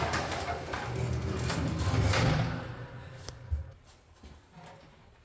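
Pull-down attic hatch and folding metal attic ladder being lowered: a noisy sliding and rumbling run for about three seconds, loudest just before it fades. A few light knocks and clicks follow as the ladder settles.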